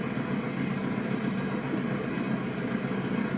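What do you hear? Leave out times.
An engine running steadily with a low, even drone, as heard while travelling in a vehicle.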